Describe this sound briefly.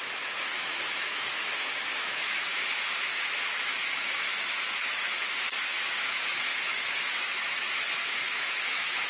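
Steady rushing hiss of river water. A few short, sharp clicks cut through it.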